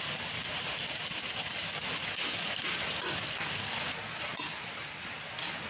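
Squid simmering in coconut milk in a wok, with a steady sizzle, while a spatula stirs it, clicking and scraping against the pan about six times in the second half.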